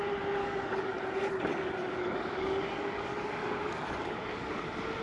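Gotrax GX1 dual-motor electric scooter riding at speed: a steady whine from its electric motors over a continuous rush of wind and tyre noise.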